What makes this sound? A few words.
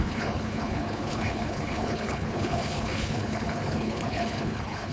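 room hum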